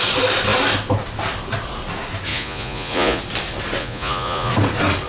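Wooden fascia board being worked loose and pulled off the front of a bar cupboard: irregular scraping and rubbing of wood with a few short knocks.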